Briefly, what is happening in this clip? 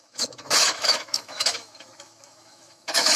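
Four bursts of scratchy rubbing noise from fingers handling the recording phone.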